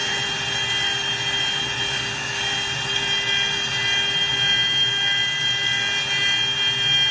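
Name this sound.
CNC router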